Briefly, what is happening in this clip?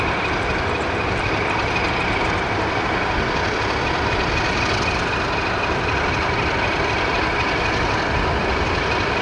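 British Rail main-line diesel locomotive idling while standing, a steady engine drone with a constant high whine over it.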